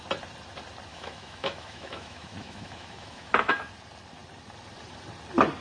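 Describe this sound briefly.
Ground beef boiling in liquid in a saucepan on a gas stove: a steady bubbling hiss with a few sharp clicks now and then.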